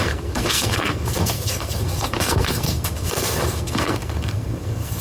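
Hands handling a vinyl LP and its paper sleeve: quiet, irregular rustling with small clicks and soft knocks as the record is worked out of its sleeve.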